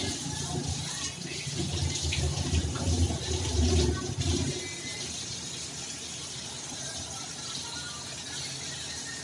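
A cat eating wet food from a plastic tray: wet chewing and licking sounds. A low rumbling noise runs through the first half and eases off about four and a half seconds in.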